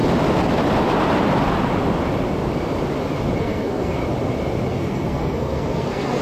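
Surf washing in around the legs, with wind buffeting the microphone. The wash is loudest in the first second or two, then eases.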